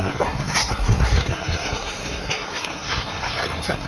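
Dog panting close by, with a brief low rumble about a second in.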